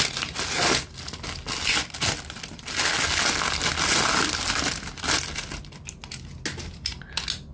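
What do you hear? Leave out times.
Plastic courier mailer bags and plastic wrapping crinkling and tearing as they are handled and opened, in irregular bursts with short pauses.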